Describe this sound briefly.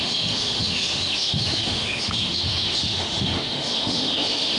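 Hoofbeats of a young warmblood mare trotting on soft sand arena footing, dull thuds in the two-beat trot rhythm. A steady high chirping runs over them, louder than the hooves.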